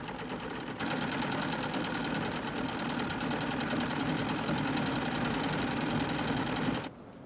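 Sewing machines running with a fast, steady clatter; it gets louder about half a second in and cuts off suddenly near the end.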